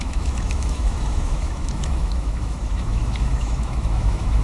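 Steady low wind rumble on the microphone, with faint water sounds and scattered small clicks and splashes from mute swans and ducks dabbling and feeding at the surface.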